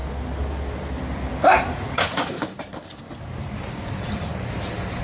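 A man's short shout, then about half a second later a single sharp crack as a Böker Magnum Blind Samurai sword blade strikes an upright pole target, followed by a few lighter knocks. The blade bites only partway into the target and does not cut clean through.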